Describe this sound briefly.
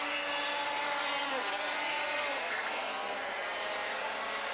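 Several Formula TKM 100cc two-stroke kart engines running on track, their notes overlapping and constantly rising and falling as the karts brake into and accelerate out of the corners.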